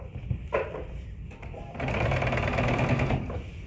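Electric sewing machine running in one short burst of fast, even stitching, about a second and a half long, starting about two seconds in. A brief handling noise comes a little before it.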